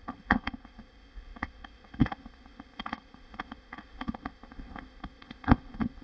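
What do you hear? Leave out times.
Handling noise from a camera being carried and jostled: irregular clicks, knocks and rubbing over a low rumble.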